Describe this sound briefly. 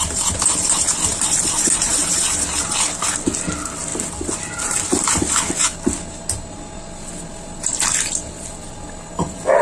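Wire whisk stirring gram-flour batter in a steel bowl, with light clinks and scrapes against the metal and the wet slap of the batter.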